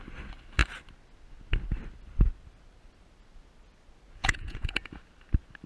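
Scattered sharp knocks and clicks with a few low thumps, several close together about four seconds in.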